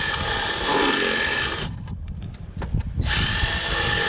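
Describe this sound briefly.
Cordless drill running in two long bursts, drilling into the underside of the boat lift's plastic (fiberglass-like) control box enclosure. The first run changes pitch several times as the bit works.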